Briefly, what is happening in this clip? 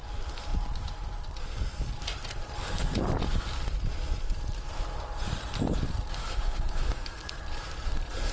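Bicycle ridden over a rough gravel cycle path: a steady low rumble of tyres on loose stones, broken by a few jolts and rattles as the bike hits bumps in the broken surface.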